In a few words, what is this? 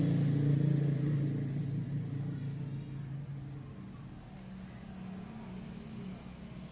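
vehicle engine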